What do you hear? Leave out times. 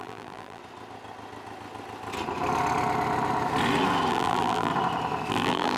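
Porsche 718 Cayman GTS's 2.5-litre turbocharged four-cylinder idling and being blipped through the exhaust, heard at the tailpipes: repeated short revs that rise and fall. The first revs come with the sports exhaust valves closed in Normal mode.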